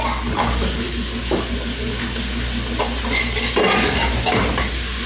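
Pieces of pork sizzling as they fry in onion, garlic and colorau in an aluminium pressure cooker pot, stirred with a long metal spoon that scrapes against the pot. The scraping and clatter grow louder twice in the second half.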